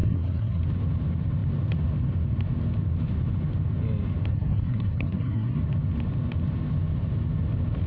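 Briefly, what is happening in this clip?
Steady low rumble of a car driving at speed on a highway: engine and tyre noise heard from inside the vehicle.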